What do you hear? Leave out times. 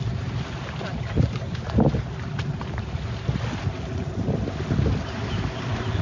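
Wind buffeting the microphone over water lapping around a small boat, with a low steady hum underneath.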